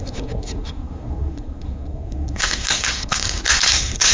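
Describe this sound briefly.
Layers of a 3×3 speed cube being turned quickly by hand.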